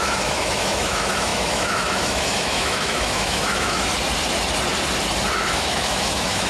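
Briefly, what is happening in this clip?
Steady rush of water spilling from a koi pond's filter outlet into the pond.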